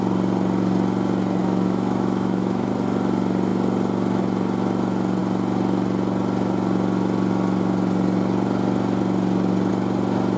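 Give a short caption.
A Champion 9000 tri-fuel inverter generator running on natural gas and an older Honda 5200 gasoline generator running side by side in economy mode: a loud, steady engine hum that holds one pitch throughout.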